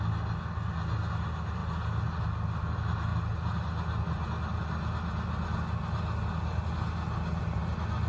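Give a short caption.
RK 55 tractor's diesel engine running steadily under load, driving a drum mower through hay: an even, low engine drone.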